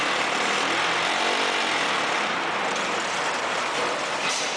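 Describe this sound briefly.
A block-making machine running loudly, a steady, dense mechanical noise.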